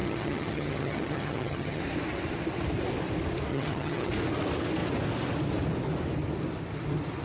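Sea waves washing and breaking against the rocks of a breakwater, with wind on the microphone; one wave breaks louder about four and a half seconds in.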